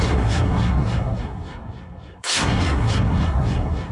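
Two deep, booming cinematic hit effects about two and a half seconds apart, each followed by a trail of rhythmic echoes, about three a second, that fade away.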